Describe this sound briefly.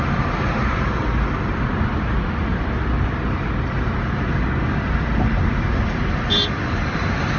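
Steady road noise inside a moving car's cabin: tyre rumble and the engine running at cruising speed, with the sound of surrounding traffic.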